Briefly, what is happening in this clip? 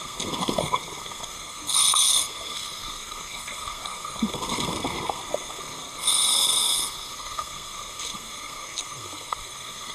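Scuba breathing through a regulator underwater.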